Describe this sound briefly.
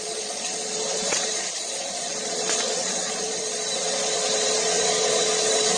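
Upright bagless vacuum cleaner running over carpet.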